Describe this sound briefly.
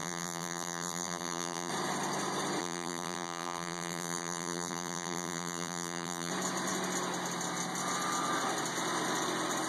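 Walk-behind stump grinder's small gasoline engine running steadily at high speed while its cutter wheel grinds into a tree stump.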